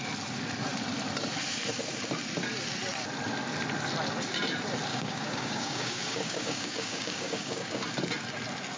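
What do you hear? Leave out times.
Food sizzling and frying in a wok over a gas burner as it is stirred with a steel ladle. A steady hiss that swells and eases, with a few sharp clinks of metal on the wok.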